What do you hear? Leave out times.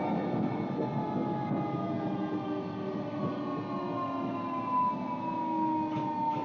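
Interior running sound of a JR Kyushu 305 series EMU in its motor car: the Toshiba permanent-magnet synchronous traction motors and inverter whine in several tones that slowly fall in pitch as the train slows, over a steady rumble of wheels on rail.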